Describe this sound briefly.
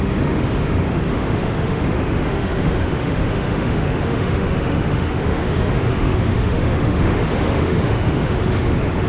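Rough Black Sea surf in a storm, breaking and washing over shoreline rocks in a steady rush, with wind buffeting the microphone.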